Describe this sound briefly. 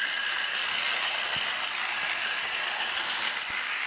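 HO-scale model train running on the track: the locomotive's small electric motor and gearing whir with a steady hum while the wheels rattle over the rails.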